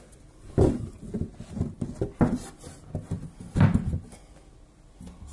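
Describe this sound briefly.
A flat cardboard display box being handled on a hard floor: several knocks and scrapes.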